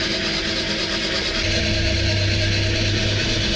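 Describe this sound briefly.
Heat gun blowing into a bread-machine coffee roaster with the machine running: a steady rush of air over a constant hum. This is the early stage of the roast, the heat being slowly ramped up.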